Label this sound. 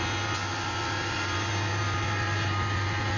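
jointer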